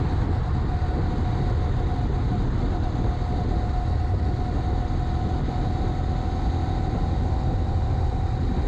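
Small four-stroke engine of a motorized fat-tire bicycle running at a steady cruising speed while being broken in, with a constant whine at one pitch over heavy wind rush on the microphone.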